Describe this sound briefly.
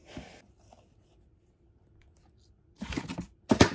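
Packaging being handled: a soft rustle of a non-woven fabric dust bag against a cardboard box.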